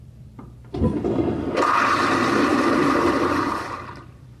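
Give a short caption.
American Standard Madera 1.6 gpf flushometer toilet flushing.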